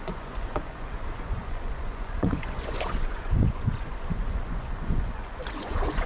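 A kayak drifting through choppy river water: steady rushing and lapping of water around the hull, with a few knocks and splashes in the middle and again near the end.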